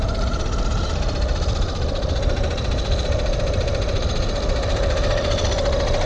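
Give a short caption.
Brushless motor and geared drivetrain of an Axial SCX10 III RC crawler whining and rattling as it crawls at low speed, the whine's pitch rising and falling with the throttle.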